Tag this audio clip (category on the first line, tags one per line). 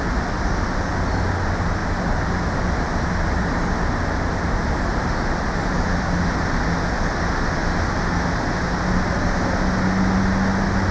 Soundscapes > Nature
artistic-intervention
natural-soundscape
field-recording
modified-soundscape
alice-holt-forest
soundscape
Dendrophone
data-to-sound
sound-installation